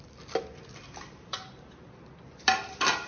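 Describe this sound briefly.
Clear plastic dome food covers lifted off breakfast plates and set down on a glass tabletop: about six sharp clacks and knocks of plastic against plates and glass.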